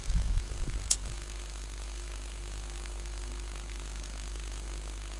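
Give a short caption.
Steady electrical buzz and hum from a damaged microphone that had been dropped on the floor.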